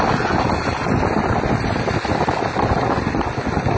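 Motorcycle running along a road, its engine heard under loud wind buffeting the microphone.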